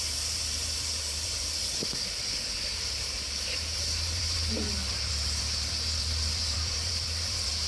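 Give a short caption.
Sliced onions frying in hot oil in a steel karahi, a steady sizzle.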